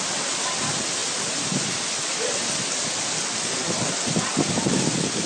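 Heavy rain pouring down on a street and pavement, a steady hiss. About three and a half seconds in, a short stretch of low, uneven rumbling thumps rises above it.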